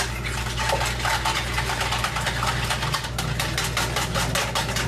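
Raw eggs being beaten in a plastic mixing bowl with a hand-held utensil: rapid, uneven clicking and tapping, several strokes a second, over a steady low hum.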